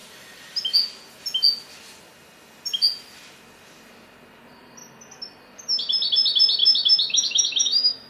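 European goldfinch singing in the Maghrebi 'haddadi' style: three short, sharp notes spaced about a second apart, then near the end a loud, rapid run of repeated notes lasting about two seconds.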